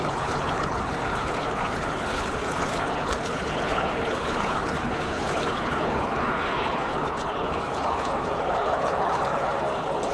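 DHC-3 Turbo Otter floatplane's turboprop engine and propeller running steadily as it taxis on the water, with water rushing and splashing off the floats.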